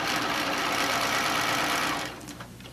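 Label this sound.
sewing machine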